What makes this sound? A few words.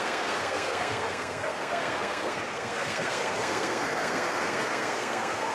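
sea waves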